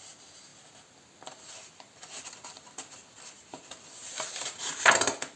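Paper pages of a paperback colouring book being handled: soft rustles and light brushes of fingers on paper, then a louder rustle and flap as a page is turned about four and a half seconds in.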